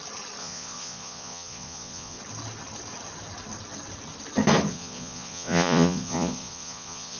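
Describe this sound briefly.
Pot boiling hard on the stove: a steady bubbling hiss with scattered sharp pops and clicks.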